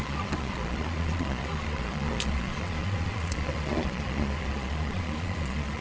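Steady low background rumble, with a few faint crisp clicks of baby sulcata tortoises biting and tearing leafy greens, one about two seconds in and another about a second later.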